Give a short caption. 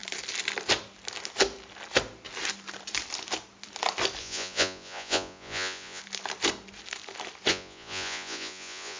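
Thick white slime mixed with small coloured beads being squeezed, pulled apart and stretched by hand: dense, irregular sticky crackling and clicking.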